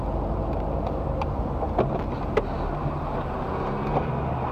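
A car driving, heard from inside its cabin: a steady drone of engine and road noise, with a few short clicks or rattles about two seconds in.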